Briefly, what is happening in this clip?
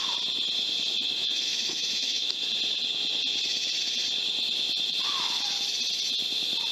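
Steady, high-pitched insect chorus.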